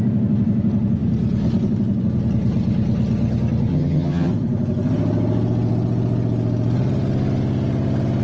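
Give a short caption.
A big lifted GMC mud truck's engine revving hard under load as it churns through deep mud and water, its pitch rising and falling repeatedly as the throttle is worked.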